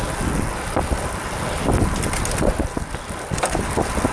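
Wind buffeting the microphone of a camera riding on a moving recumbent trike, a steady low rumble, with irregular sharp taps and knocks scattered through it.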